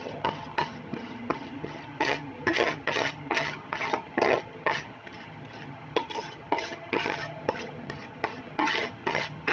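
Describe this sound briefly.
Metal spoon scraping and clinking against a stainless steel basin as it presses and smears a thick cosmetic paste to work out the lumps, in irregular strokes with sharper clinks here and there.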